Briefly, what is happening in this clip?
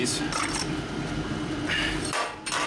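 Rusty steel hand tools (pliers, wrenches) and wire clinking and rattling as they are untangled by hand: many light metallic clicks and knocks at irregular intervals, over a steady hum.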